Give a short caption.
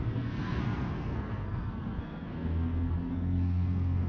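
Street traffic: a car passing.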